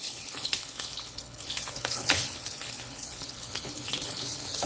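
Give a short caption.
Pancake batter frying in a nonstick pan, with a steady run of small sizzling crackles.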